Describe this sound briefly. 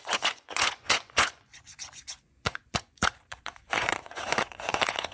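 Candy packaging handled by hand: bursts of sharp plastic clicks and rattles as a plastic bottle of Mentos Pure Fresh chewing gum is opened and pellets are tipped into a palm.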